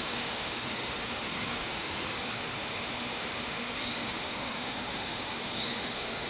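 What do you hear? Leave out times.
Outdoor nature ambience.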